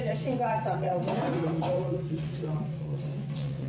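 A woman talking for about the first two seconds, then quieter room sound, over a steady low hum.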